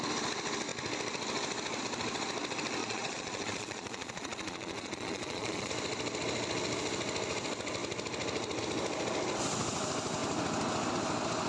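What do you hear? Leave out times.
Diesel-engine-driven paddy thresher running, a rapid steady clatter of engine and spinning spiked drum as sheaves of rice are held against the drum to strip the grain.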